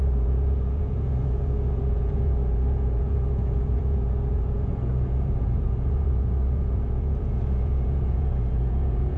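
Bobcat T650 compact track loader's diesel engine running steadily, heard from inside the cab, with a steady whine that fades out about halfway through.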